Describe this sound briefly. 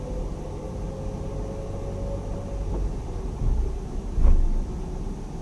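A car driving slowly through a multi-storey car park, heard from the cabin: a steady low rumble of engine and tyres.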